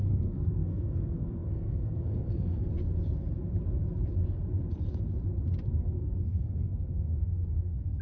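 Steady low road rumble inside a moving car's cabin, the engine and tyres droning as it drives.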